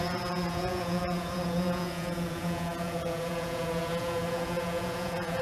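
DJI Phantom 3 Standard quadcopter's four propellers buzzing steadily, a hum of several even tones, as the drone lifts off from a low hover and climbs.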